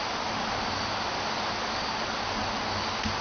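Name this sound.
insects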